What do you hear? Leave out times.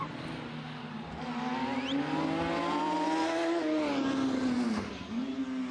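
Suzuki slalom car with a ZX-12R motorcycle engine driven hard through a cone course. The engine revs high, its pitch climbing and dropping again and again as the car accelerates and slows between the cones, with tyres squealing as it slides.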